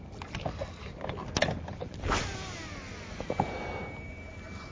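A cast with a baitcasting rod and reel. The rod swishes about two seconds in, then the spool whirs as line pays out, the whir falling in pitch as the spool slows. A few clicks from the reel follow.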